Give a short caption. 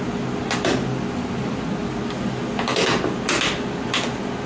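A few sharp plastic clicks and taps as a small 3D-printed window piece is handled and pressed into the opening of a 3D-printed plastic birdhouse body, a tight press fit.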